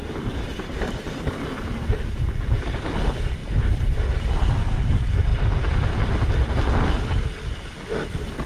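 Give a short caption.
Mountain bike riding fast down a dirt trail: tyres rolling over dirt and roots, with the bike rattling and clattering over bumps, and wind rushing over the microphone.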